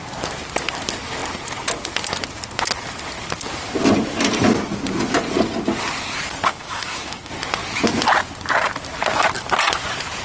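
Freshly lit wood fire crackling and snapping inside a small titanium tent stove. Rustling of twigs and split wood being handled beside it, with a longer rustle around the middle and a few louder brushes near the end.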